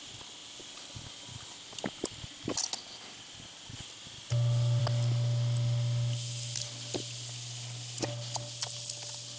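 Small metal clicks and taps of hex keys and screws being handled against a 3D printer's aluminium bed plate. About four and a half seconds in, a steady low hum starts suddenly. It drops in level a couple of seconds later and then carries on.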